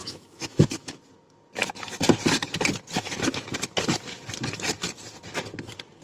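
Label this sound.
paper bag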